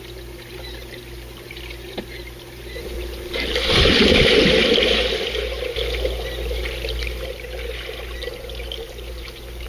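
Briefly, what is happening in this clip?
Pool water heard underwater.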